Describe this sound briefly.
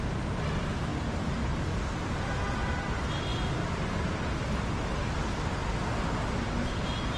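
Steady street traffic with a low engine rumble and a few short horn toots.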